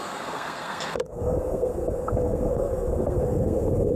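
Stream water rushing, then about a second in the microphone goes underwater and the sound turns muffled: the current's rush and gurgle heard from below the surface, with small ticks and knocks from water and gravel.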